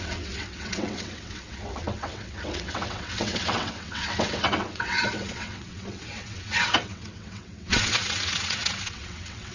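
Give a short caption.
Dosa batter and oil sizzling steadily on a hot dosa griddle, with a few short clicks.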